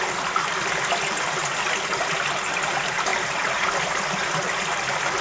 moitzfeld, haus hardt. small stream
a small stream in a small valley by a forrest in the wintertime
soundmap nrw - topographic field recordings and social ambiences